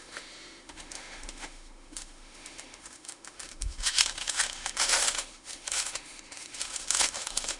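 Foil wrapper of a 2012 Upper Deck SP football card pack being torn open and crinkled by hand, faint at first, then loud and dense crackling from about halfway through.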